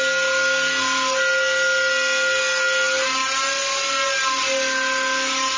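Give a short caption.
Handheld electric router running under load as it trims the edge of a Corian solid-surface countertop: a steady motor whine over the hiss of the bit cutting, its pitch wavering slightly as the cut goes on.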